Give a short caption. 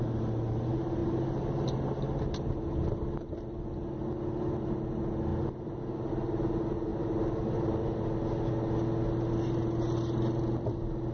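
Steady car engine drone with road and tyre noise, heard from inside a car driving close behind a 1968 Plymouth Road Runner.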